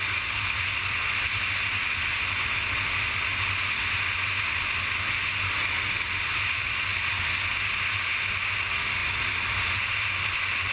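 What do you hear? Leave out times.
Steady rush of wind and road noise at freeway speed on a Kawasaki ZX-6R sport bike, with the motorcycle's engine running as a low drone underneath.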